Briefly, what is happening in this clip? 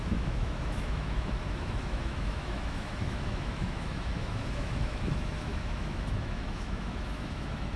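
Street traffic: a steady low rumble of cars and double-decker buses.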